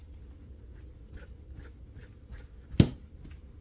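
An Ekster aluminium card-holder wallet being flicked and shaken in the hand: faint light ticks, then one sharp clack about three seconds in. The cards stay held fast inside it.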